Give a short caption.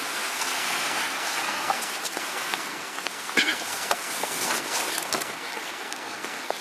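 Selroti batter deep-frying in hot oil.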